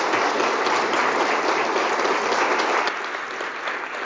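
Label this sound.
applause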